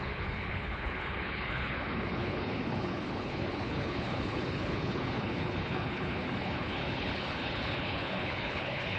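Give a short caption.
Boeing 747-8F's four GEnx turbofans running at taxi power: a steady jet rumble and hiss with a faint high whine.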